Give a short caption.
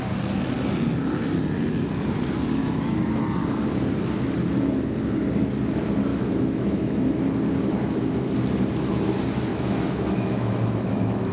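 Offshore powerboats passing at speed.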